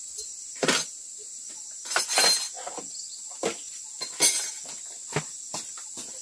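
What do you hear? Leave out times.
Scattered clicks, taps and light knocks of chopsticks and spoons against bowls during a meal, irregular and uneven in loudness, over a steady high-pitched drone of insects.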